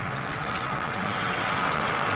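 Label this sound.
reversing alarm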